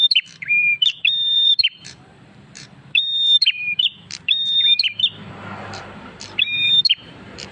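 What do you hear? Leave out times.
Caged prenjak kristal singing loudly and continuously.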